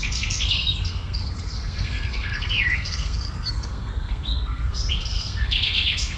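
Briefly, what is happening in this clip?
Several songbirds singing and calling at once.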